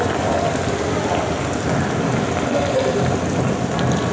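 Thin curry gravy boiling in a metal kadai: a faint, steady bubbling patter, with a couple of soft clicks as halved boiled eggs are set into it.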